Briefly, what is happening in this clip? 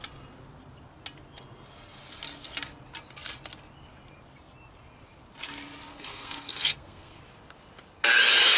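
A few light clicks and taps.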